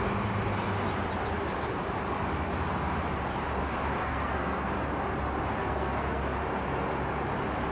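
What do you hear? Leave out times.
Twin-engine jet airliners' turbofan engines heard across an airfield: a steady rushing noise over a low drone.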